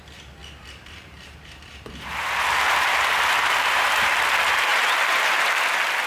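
Audience applauding, starting about two seconds in and tapering off near the end; before it, only the quiet hum of the hall.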